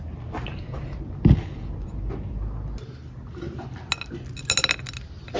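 A glass bowl set down on a wooden table with a dull thump about one and a half seconds in, followed by light taps and, about four and a half seconds in, a quick run of ringing glass clinks.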